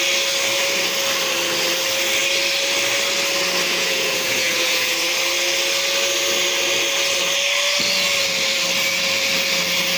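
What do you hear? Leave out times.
Electric angle grinder running continuously with its disc worked over a wooden plank to grind the surface flat. Its motor whine sags and wobbles in pitch as the disc bears on the wood, over a steady hiss of abrading wood.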